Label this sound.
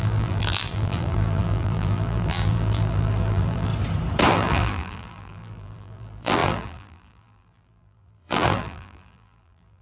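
pistol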